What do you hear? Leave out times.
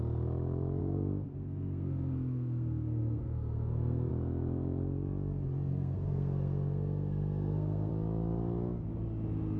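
A Suzuki SV650S's V-twin engine through an Akrapovic full exhaust system, heard onboard while riding. It revs up through the gears and rolls off for corners.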